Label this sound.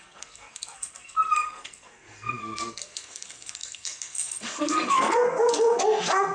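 dog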